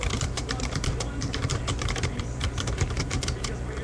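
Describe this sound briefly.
Typing on a computer keyboard: runs of quick keystrokes broken by short pauses, over a steady low hum.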